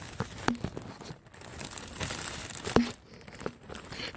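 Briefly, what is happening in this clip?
Rustling, crinkling handling noise with several sharp metallic clicks and knocks.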